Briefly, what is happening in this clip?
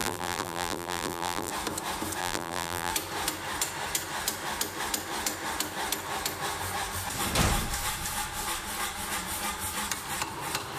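Mechanical power hammer pounding a red-hot steel bar on its anvil die in a rapid, steady run of blows.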